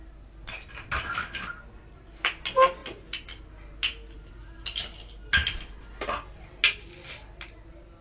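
Plastic toy play-food pieces handled by hand: irregular sharp clacks as the pieces knock together, with a few short rasps as the stuck-together halves are pulled apart, loudest around two and a half, five and a half and six and a half seconds in.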